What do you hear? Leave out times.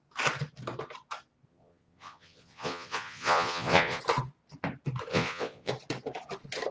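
Packaging of a hockey card box being torn and crinkled open by hand.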